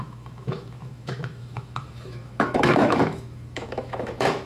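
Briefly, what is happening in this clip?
Stainless thermal coffee carafe and its plastic lid being handled and set into a drip coffee maker.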